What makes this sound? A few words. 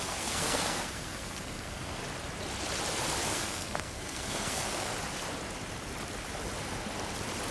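ocean waves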